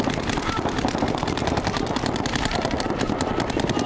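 Paintball markers firing in rapid streams, a fast, even rattle of shots.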